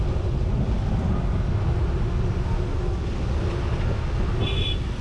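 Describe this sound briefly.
Wind buffeting the microphone of a camera on a moving road bike, a steady low rumble.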